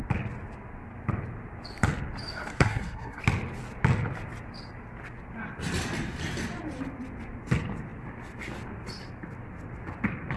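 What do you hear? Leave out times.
A basketball bouncing on a paved outdoor court during a pickup game: irregular sharp dribbles and bounces, with players' voices calling out now and then.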